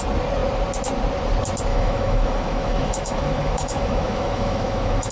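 Computer mouse button clicking, about six quick press-and-release clicks a second or so apart, over a faint steady hum.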